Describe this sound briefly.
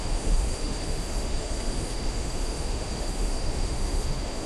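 Forest insects calling steadily.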